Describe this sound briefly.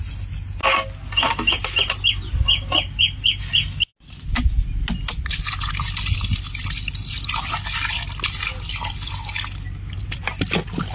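Water running and splashing in bursts, with scattered sharp clicks and knocks.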